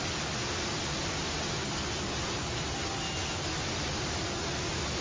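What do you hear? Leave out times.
CNC router spindle milling a door panel: a loud, steady rushing noise of cutter and machine with a low steady hum beneath it.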